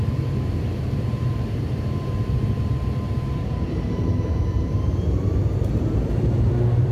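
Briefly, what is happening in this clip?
ATR 72-500's Pratt & Whitney PW127 turboprop engines and propellers running, heard from inside the cabin as a steady drone with a whine.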